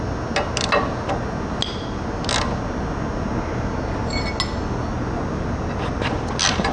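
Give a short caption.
Socket ratchet clicking as a bolt on the tiller's tine hub is tightened: a few scattered clicks.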